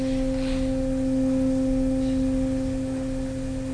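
Alto saxophone holding one long, quiet note, steady in pitch.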